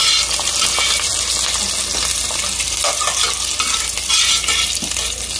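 Onion slices and garlic cloves sizzling in hot oil in a stainless steel pot, a steady hiss with frequent small crackles and a few louder pops. The onion has gone translucent, sautéed nearly done.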